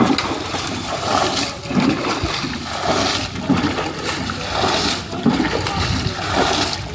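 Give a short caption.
Water being bailed from a shallow muddy pond with a tin can swung on two ropes.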